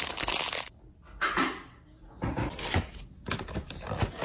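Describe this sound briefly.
Cardboard ice-cream box being torn open.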